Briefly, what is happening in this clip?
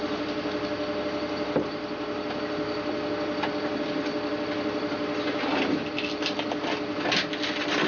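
Steady drone of the combination tanker truck's engine and pump running.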